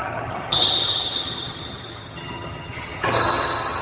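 Badminton rackets striking the shuttlecock in a rally: two sharp hits, about a second in and about three seconds in, each followed by a short, fading ring.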